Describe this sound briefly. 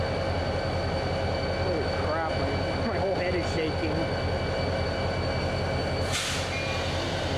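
Union Pacific diesel locomotive engine running steadily at close range.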